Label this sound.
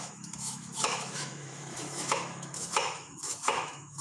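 chopping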